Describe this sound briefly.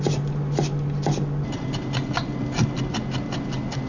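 Broccoli florets and a wooden cutting board knocking against a stainless steel bowl, a string of light clicks and taps.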